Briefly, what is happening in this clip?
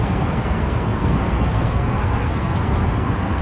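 Steady low rumble of outdoor background noise.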